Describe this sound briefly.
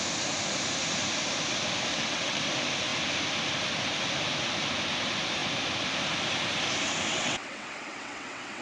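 River water rushing and churning through a bamboo fish weir, a steady loud noise of falling water.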